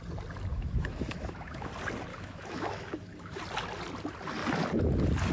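Shallow seawater sloshing and dripping in small irregular splashes as a person wades and handles a hoop net at a staked net trap. Wind rumbles on the microphone, louder near the end.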